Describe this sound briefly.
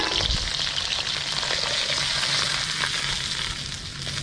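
Thinly sliced marinated beef deep-frying in hot oil in a carbon steel wok.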